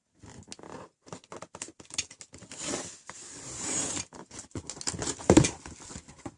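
Cardboard shipping box being opened by hand: irregular scratching, tearing and rustling of the cardboard and its packing, with one longer rip about three and a half seconds in and a thump about five and a half seconds in.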